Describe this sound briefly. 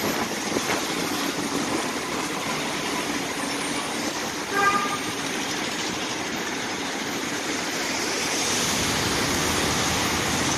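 Steady road traffic noise.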